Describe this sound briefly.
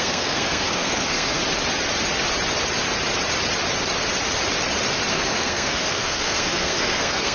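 Heavy rain falling, a steady even hiss with no separate drops, thunder or other events standing out.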